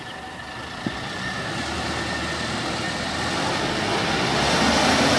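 BOYO self-propelled corn combine harvester running as it drives along the road, getting steadily louder as it comes close and passes near the end. A single short click about half a second in.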